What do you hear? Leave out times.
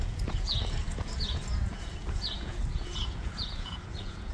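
Outdoor roadside ambience.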